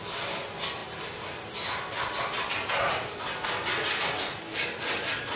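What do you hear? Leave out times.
Paintbrush scrubbing weld-through primer onto bare steel body panels in quick, uneven strokes.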